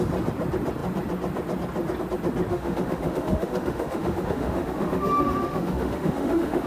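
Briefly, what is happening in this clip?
Ride-on miniature steam locomotive and train running along the track.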